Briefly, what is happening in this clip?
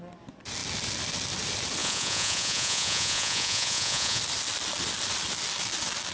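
Green peppers and onions frying in a pan on a backpacking gas stove, with a spatula stirring through them.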